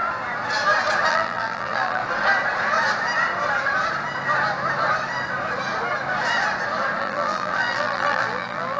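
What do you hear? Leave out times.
A large flock of geese honking, many calls overlapping in a constant clamor.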